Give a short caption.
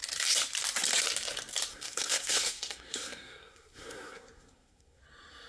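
Foil booster pack wrapper being torn open and crinkled by hand.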